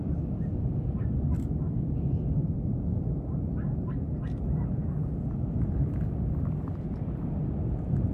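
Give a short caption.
Deep, steady rumble of the erupting Tajogaite volcano, with faint short crackles scattered over it.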